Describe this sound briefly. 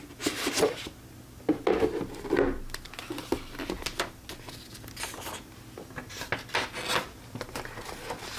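Rigid cardboard journal box being opened by hand.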